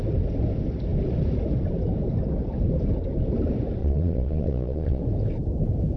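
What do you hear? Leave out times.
Underwater ambience as heard when submerged: a steady, muffled low rumble of water with little high-frequency content.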